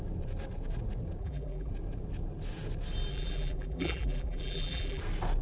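Thick curry gravy bubbling in an iron kadhai over a gas burner on high flame, with a steady low rumble. A few faint high clinks of glass bangles and two soft knocks come as kofte are pressed into the gravy by hand.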